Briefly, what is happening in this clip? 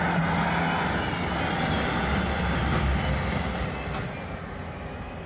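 Kubota L6060 tractor running with its rear-mounted snowblower.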